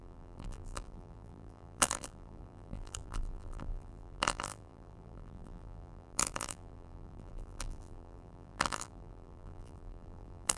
Sound effects > Objects / House appliances
WOODImpt-Blue Snowball Microphone, CU Sticks, Popsicle, Drop Nicholas Judy TDC
Popsicle sticks dropping.
Blue-brand, Blue-Snowball, drop, foley, popsicle, stick